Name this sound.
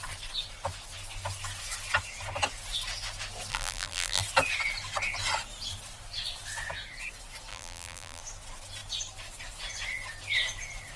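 bird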